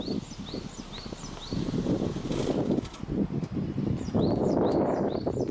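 Subaru Forester's flat-four boxer engine running at the tailpipe, heard as a low rumble that swells and drops irregularly with wind on the microphone. A small bird chirps a short rising note about twice a second throughout, pausing for about a second midway.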